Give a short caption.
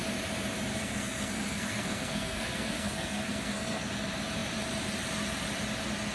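Steady jet aircraft noise: a constant rushing hum with a fixed whine over it, unchanging throughout.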